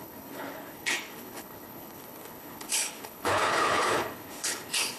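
The main switch clicking as it is flipped, then the opened-up DeLonghi Magnifica ESAM 4500 automatic coffee machine powering up: a short buzzing machine hum of under a second, followed by a couple more clicks.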